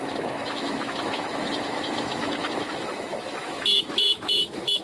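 Motorcycle riding along a brick-paved road with steady engine and tyre noise, then its horn beeps four times in quick succession about four seconds in.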